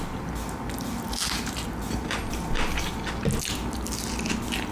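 Close-miked eating: a man chewing chicken biryani and biting into a piece of chicken, with a scattering of sharp, separate mouth clicks and smacks over a quiet background.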